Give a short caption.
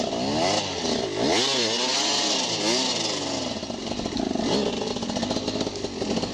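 Enduro dirt bike engine heard from on the bike, revving up and down over and over as the throttle is worked along a rough trail.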